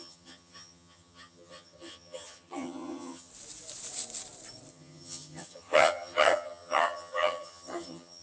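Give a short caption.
Small long-haired terrier-type dog barking at cats.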